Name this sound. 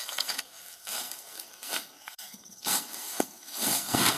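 chopping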